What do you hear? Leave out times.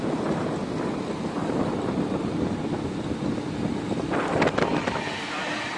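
Wind buffeting the microphone over a motorcycle riding along a road.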